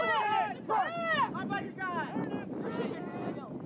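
Sideline spectators and coaches shouting, several voices overlapping and too blurred to make out, with some wind on the microphone.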